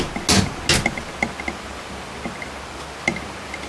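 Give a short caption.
A handful of sharp clicks and taps as a soldering gun and wire are handled against a Deans connector clamped in pliers on a metal pot.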